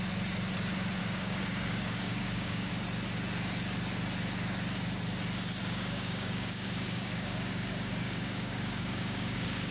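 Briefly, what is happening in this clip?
PyroLance ultra-high-pressure water jet cutting through an 8 mm stainless steel plate: a loud, steady hiss of the spray over the even drone of the high-pressure pump's engine.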